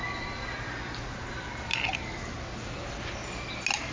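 A metal spoon clicking against a glass jar of strawberry jam a few times as jam is scooped out, over a faint steady room hum. One click about two seconds in, then a quick pair and one more near the end.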